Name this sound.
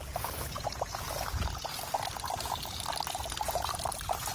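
water trickle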